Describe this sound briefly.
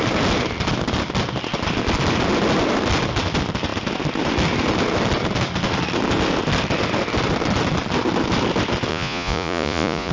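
Valencian-style night ground display ('nocturna'): firecrackers and salutes hung on a wire rack go off in a dense, unbroken barrage of bangs and crackle.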